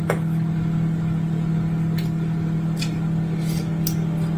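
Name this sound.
kitchen appliance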